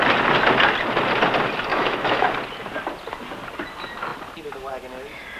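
Horse-drawn wooden freight wagon pulling away: a steady rattle of wheels and hoofbeats that fades over the first half, leaving separate clops that thin out.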